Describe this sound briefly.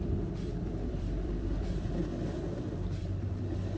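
Engines of a passing tourist catamaran rumbling steadily, over the wash of the sea against the rocks.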